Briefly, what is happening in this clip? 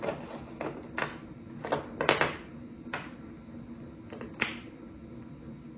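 Irregular sharp metallic clicks and taps, about a dozen, as a metal watch case opener works a screw-down watch caseback loose and the tool and caseback are handled.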